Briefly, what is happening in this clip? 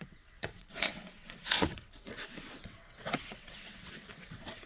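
Cardboard shipping box being opened by hand: scattered crackles, scrapes and taps from the tape and flaps.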